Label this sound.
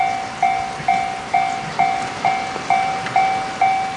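level crossing bell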